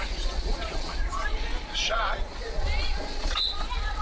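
Distant voices of field hockey players and spectators calling and shouting across the field, in short scattered bursts over a steady low rumble.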